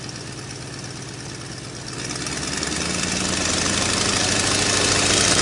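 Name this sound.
engine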